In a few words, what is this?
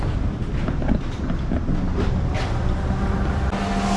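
footsteps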